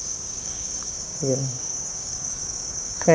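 A steady, high-pitched shrill of insects drones on without a break. Spoken words come in at the start, briefly just before the middle, and again near the end.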